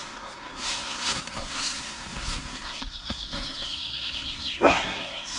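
Footsteps on a dirt woodland path, and a small songbird singing a fast trill that falls in pitch for about a second and a half past the middle. A loud bump comes near the end.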